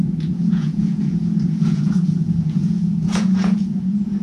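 A few short scuffs and scrapes of a climber's shoes and hands on a sandstone boulder during a low traverse, two of them close together past the middle, over a steady low hum.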